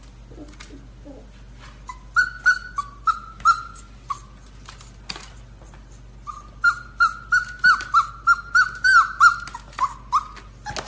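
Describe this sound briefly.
A puppy whining in short high yelps.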